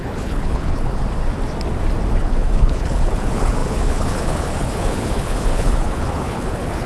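Wind buffeting the microphone over small waves washing against jetty rocks: a steady, noisy wash with an uneven low rumble.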